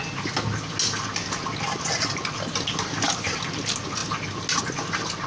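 Metal spoon stirring a thick stew of tripe and chickpeas in tomato sauce in an enamel pot, with a few sharp clinks of the spoon against the pot over a steady hiss.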